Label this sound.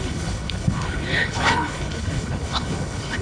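players shouting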